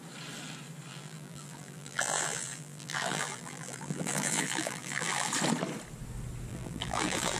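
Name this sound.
water splashing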